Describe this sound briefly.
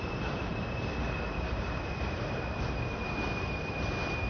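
Double-stack intermodal well cars rolling past on steel rails with a steady rumble.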